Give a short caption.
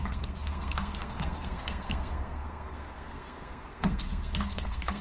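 A wet watercolour brush working paint in a plastic pan set and mixing palette.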